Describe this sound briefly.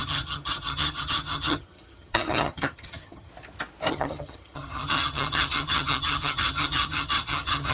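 Big coarse rough-cut hand file rasping down the glued joint of an antler thumb stick held in a vise, in steady back-and-forth strokes that stop briefly a few times.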